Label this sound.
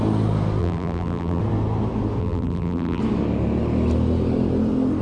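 wind noise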